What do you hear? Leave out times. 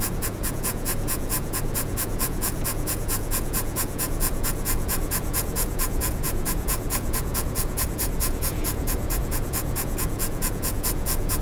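Graphite pencil scratching on drawing paper in a rapid, even run of short strokes, laying down shading.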